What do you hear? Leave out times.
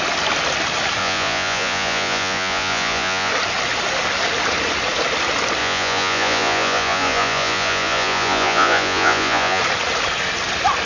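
Steady rushing of water swirling down a large whirlpool vortex, with a few brief louder moments.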